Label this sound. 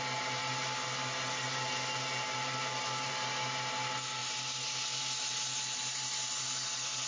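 belt grinder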